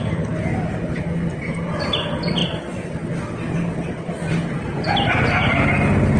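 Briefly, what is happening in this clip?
Small birds giving short high chirps that fall in pitch, mostly in pairs, several times over a quiet background.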